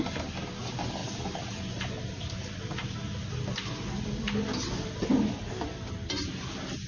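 A spatula stirring corn and carrots into vegetables cooking in a wok, with short scrapes and clicks against the pan over a steady hiss from the hot pan.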